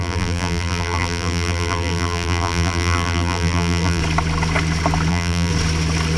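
Water rushing and splashing along the side of a moving boat's hull close to the waterline, over the steady hum of the boat's motor. The motor's pitch drops near the end.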